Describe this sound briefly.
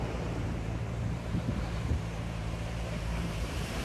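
Sea waves washing on the shore, with wind buffeting the phone's microphone.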